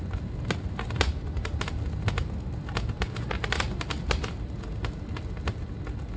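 Small handheld sparkler-type firework burning with faint, irregular crackles and pops, a denser flurry about three and a half seconds in.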